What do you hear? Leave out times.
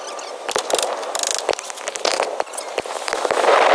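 Plastic roof tarp being handled, rustling and crackling.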